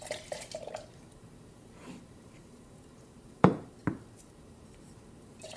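Glass coffee server and ceramic mug handled on a countertop: a few light glassy clinks, then two sharp knocks a little under half a second apart, the first louder, as dishware is set down, and a few more clinks near the end.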